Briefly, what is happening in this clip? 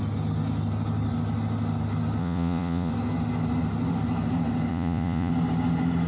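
Heavy diesel engines of mining machines running steadily as they drive past.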